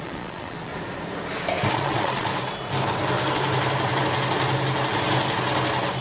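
Domestic electric sewing machine stitching through layers of fabric: it starts about one and a half seconds in, stops for a moment a second later, then runs again in a fast, even chatter of needle strokes and stops near the end.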